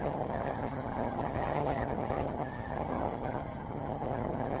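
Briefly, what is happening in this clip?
Honda CBR600RR inline-four engine running at steady revs while the motorcycle cruises, under a dense rush of wind buffeting the microphone.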